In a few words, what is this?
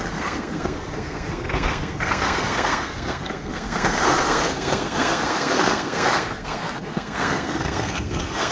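skis on snow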